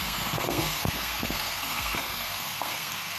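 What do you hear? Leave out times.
Chopped vegetables sizzling in hot oil in a metal wok as they are stir-fried with a spatula.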